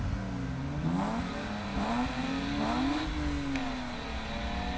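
Car engine revved several times in quick succession, the pitch climbing with each rev over a steady low rumble, then easing back and holding a fairly even note.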